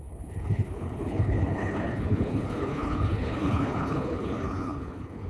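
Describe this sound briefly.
CFL double-deck electric passenger train passing close by: a broad rushing rumble of wheels and air that swells.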